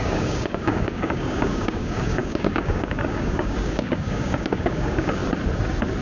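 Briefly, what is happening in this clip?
Fireworks display going off in a dense, unbroken barrage of bangs and crackling, heavy in deep booms.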